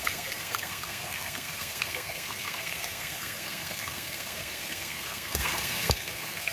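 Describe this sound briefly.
Shallow stream trickling steadily over stones.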